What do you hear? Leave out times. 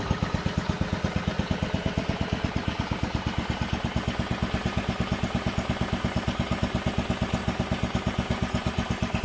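Single-cylinder Briggs & Stratton Model 19 flathead engine of a 1960 Economy Jim Dandy garden tractor running steadily, with a rapid, even firing beat.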